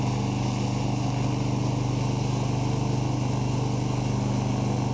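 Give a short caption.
Ritter wind machine running steadily for a simulated storm: a loud, constant motor drone with rushing fan wind.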